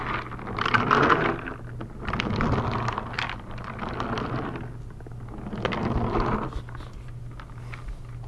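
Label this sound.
plastic bottle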